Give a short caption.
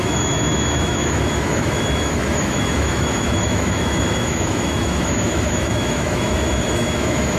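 ShopBot CNC router spindle running with a steady high whine while its 2-inch insert carbide bit cuts the wood board.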